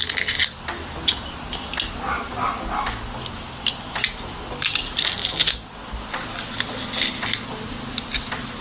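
Metal garlic press crushing garlic cloves: crunching squeezes in several separate stretches, with sharp clicks from the press's metal handles and hopper between them.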